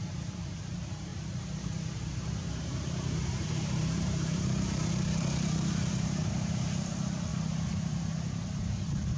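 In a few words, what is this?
rumble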